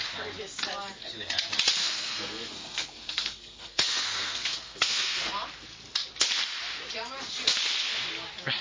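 Rifle shots: a run of sharp cracks at irregular intervals, roughly one to one and a half seconds apart, each with a short ring-out.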